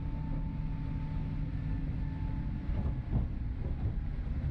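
JR 103 series electric train running, heard from inside its motor car (MoHa 103): a steady rumble of wheels and running gear under a motor whine that sinks slowly in pitch. It gets louder for a moment about two and a half to three and a half seconds in.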